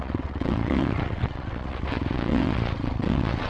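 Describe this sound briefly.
Dirt bike engine revving up and down, rising and falling over and over as it rides a rocky trail, heard from a helmet-mounted camera.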